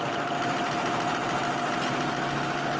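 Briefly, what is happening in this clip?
XY-OQ-7000A automatic napkin tissue folding machine running: a steady, fast mechanical clatter of its rollers and folding parts.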